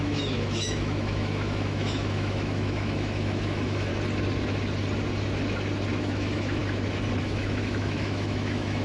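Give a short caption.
Steady low hum of aquarium air pumps and filters running.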